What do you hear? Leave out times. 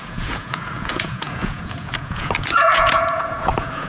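Footsteps crunching along a dirt road covered in dry leaves, with scattered clicks from carried gear.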